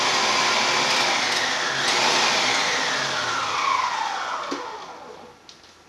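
A small electric appliance motor whirring steadily, then winding down with a falling whine and stopping about four and a half to five and a half seconds in.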